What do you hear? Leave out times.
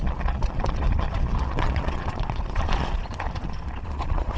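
Mountain bike descending a loose rocky trail: tyres crunching and clattering over stones, with a continuous rapid rattle of knocks from the bike and a heavy low rumble.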